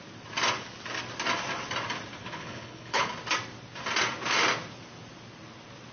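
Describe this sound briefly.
A wooden spatula pressing and dabbing a chapati on a tawa to make it puff: faint soft taps and scrapes.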